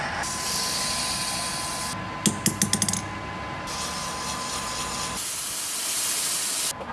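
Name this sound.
air hiss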